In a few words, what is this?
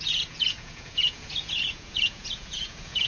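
budgerigar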